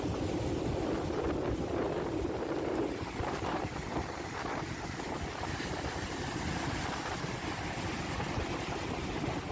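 Wind buffeting the microphone over the rushing, churning water of a ship's wake at sea.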